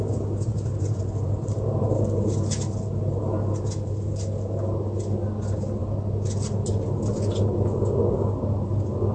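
Chickens pecking and scratching in a coop: scattered light clicks and scratches, irregular, over a steady low hum.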